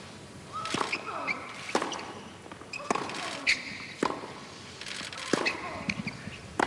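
Tennis rally on a hard court: racket strikes on the ball about every second and a bit, around seven hits, the players grunting with some of their shots.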